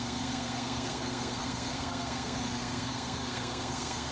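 Diesel engine of a KATO truck-mounted crane running steadily, with a constant low hum.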